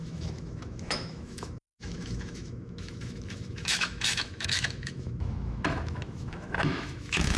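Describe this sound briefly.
Tool work on a motorcycle's clutch.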